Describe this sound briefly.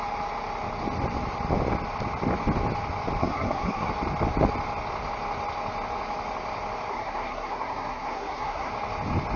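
Stadler Regio-Shuttle RS1 diesel railcar running in and drawing up alongside the platform, getting louder as it comes.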